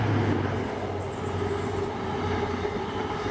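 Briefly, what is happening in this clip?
HST (InterCity 125) diesel train with a Class 43 power car approaching and passing along the platform.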